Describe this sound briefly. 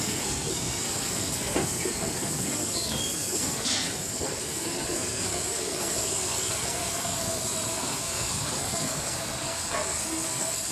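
A loose-coupled goods train of wagons rolling past over jointed track, rumbling and clicking.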